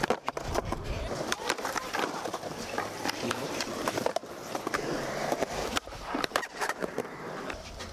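Skateboard wheels rolling on concrete, with a run of sharp clacks from the board popping and landing tricks.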